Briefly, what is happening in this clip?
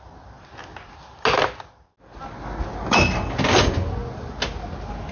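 A door being opened and handled.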